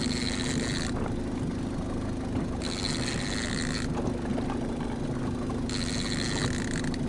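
Boat motor running steadily at trolling speed, a low even hum. Over it, a higher whirring comes and goes about every couple of seconds.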